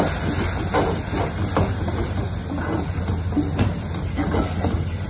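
Chopped tomatoes and spice powders sizzling as they sauté in a pan, a steady hiss, with irregular scrapes and taps of a plastic spatula stirring them against the pan.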